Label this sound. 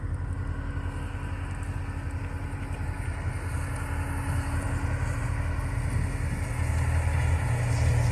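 diesel locomotive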